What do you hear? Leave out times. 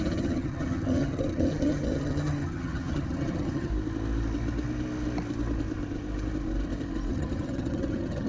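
Kawasaki KDX two-stroke dirt bike engine being ridden, its pitch rising and falling over and over as the throttle is worked.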